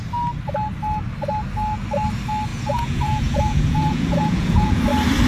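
Minelab metal detector sounding a repeating target tone as its coil is swept back and forth over a buried target: a string of short mid-pitched beeps, several a second, with shorter, lower blips between them. The beeps stop about four and a half seconds in.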